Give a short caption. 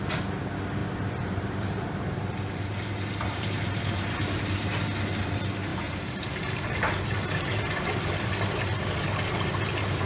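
Tap water pouring steadily into a stainless-steel bowl of live lobsters in a sink, filling it, with a steady low hum underneath.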